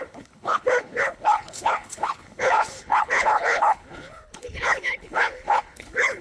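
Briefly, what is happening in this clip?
A dog barking rapidly, over and over without a pause, with people shouting over it.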